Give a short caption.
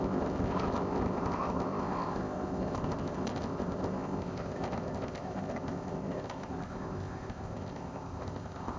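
Steady rush of wind on a bike-mounted camera's microphone and tyre rumble as a bicycle rolls fast downhill over rough pavement, with small rattles and clicks.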